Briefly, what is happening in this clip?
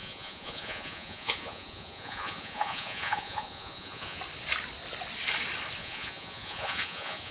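Steady high-pitched drone of insects, with scattered short clicks and brief repeated notes beneath it.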